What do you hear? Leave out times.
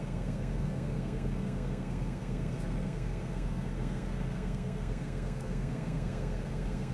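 Boat engine running at a steady low drone, with no change in pitch or speed.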